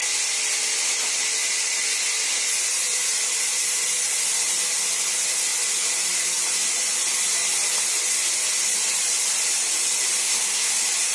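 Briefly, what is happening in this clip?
Sawmill band saw running steadily while ripping timber into long thin planks: a constant, loud, high hiss that does not let up.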